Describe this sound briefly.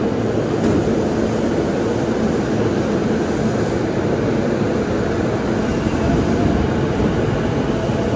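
JR East E233-series electric commuter train standing at the platform, its equipment and air conditioning giving a steady hum.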